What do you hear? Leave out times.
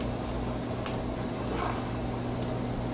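Steady machine hum.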